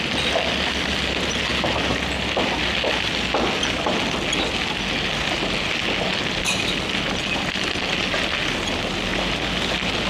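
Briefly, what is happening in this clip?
A bicycle rolling along a path.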